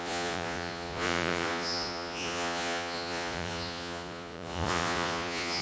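Squash rally: the ball is struck by rackets and hits the court walls in a string of sharp knocks, with short high shoe squeaks on the wooden court floor, in a large hall.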